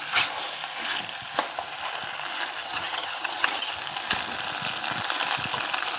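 Pork mince and pasta sizzling in a metal pan as they are stirred together with a spoon, with a few sharp knocks of the spoon against the pan.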